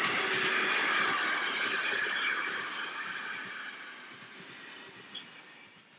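Freight train running on the rails, fading away steadily from about a second in until it is faint by the end.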